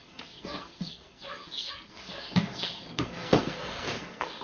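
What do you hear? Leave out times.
Excited dog whining in short, squeaky calls, over and over.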